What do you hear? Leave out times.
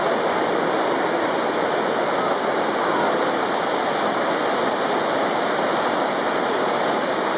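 Loud, steady rush of whitewater rapids, the stream pouring and foaming over rocks.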